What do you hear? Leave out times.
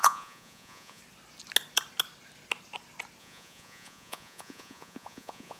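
Sharp clicking noises made by a person to get a cat's attention: single clicks.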